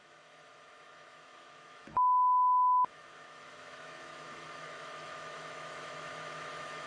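Milling machine spindle spinning free with only the stub of a snapped high-speed-steel ball-nose end mill in it: a steady motor whine that falls in pitch and dies away near the end as the spindle runs down. About one and a half seconds in, a very loud single beep lasts under a second.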